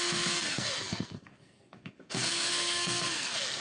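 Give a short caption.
Electric screw gun backing out screws that hold down the TV's metal plating.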